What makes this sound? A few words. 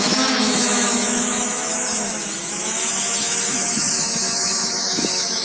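drone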